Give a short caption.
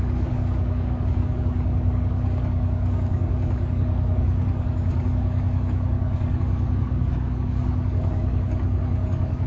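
Alexander Dennis Enviro 400 bus under way, heard from inside the passenger cabin: steady low engine drone with road noise.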